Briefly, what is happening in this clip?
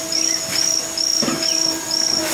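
Tropical rainforest ambience: a steady high insect drone over a soft hiss of forest noise.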